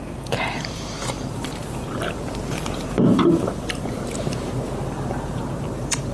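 People sipping and swallowing from soda cans, with small knocks of the cans being handled on a table. A louder, short gulp or mouth sound comes about three seconds in.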